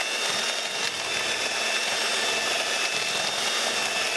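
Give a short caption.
Electric hand mixer running, its two beaters churning a butter, sugar and egg mix in a plastic bowl.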